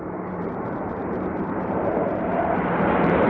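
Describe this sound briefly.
A formation of four Eurofighter Typhoon fighter jets flying past.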